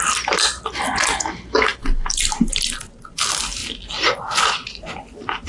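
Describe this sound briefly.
Close-miked eating of a crisp shell-shaped macaron with cream filling.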